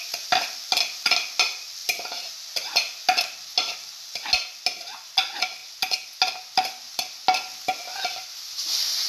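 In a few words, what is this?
frying pan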